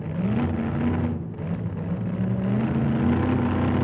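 A motor running with a steady drone. Its pitch steps up about half a second in and again near three seconds, as the model boat pushes across the water.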